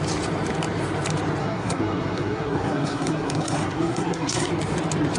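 Light clicks and rustles of trading cards being handled, with one sharper click about four seconds in, over a steady background hum.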